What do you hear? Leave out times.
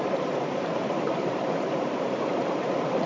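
Water pouring down a small stepped cascade into a churning pool, a steady, even rush of falling and splashing water.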